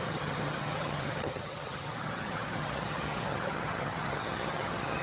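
Steady room hiss with a faint low hum, broken once by a single sharp click about a second in.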